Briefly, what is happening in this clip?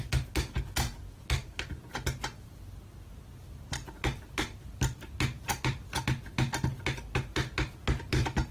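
An old wood-mounted rubber stamp tapped again and again onto an ink pad to ink it up: quick runs of light clicks and knocks.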